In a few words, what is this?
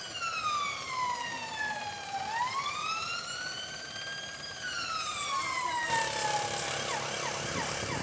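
siren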